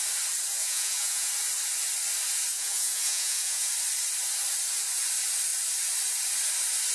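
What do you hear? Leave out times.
Eastwood Versa Cut 60 plasma cutter cutting 3/4-inch steel bar: after a quieter steady hum.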